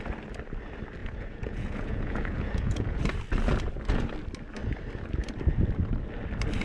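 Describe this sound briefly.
Trek Top Fuel mountain bike ridden along dirt singletrack: wind buffeting the action camera's microphone over tyre rumble, with scattered sharp knocks and rattles from the bike.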